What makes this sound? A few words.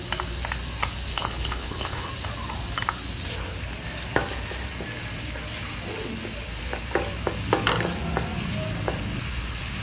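frying food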